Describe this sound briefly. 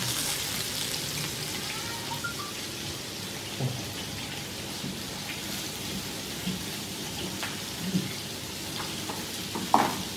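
Pork belly and kidneys sizzling on a grill plate: a steady high hiss.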